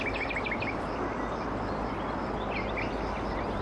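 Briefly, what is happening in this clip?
Birds chirping: short rising chirps in quick runs of three or four, over a steady background hiss and low hum.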